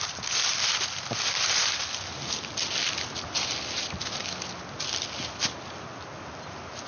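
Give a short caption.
Irregular rustling and crunching of dry leaf litter, like footsteps and movement through dead leaves and brush.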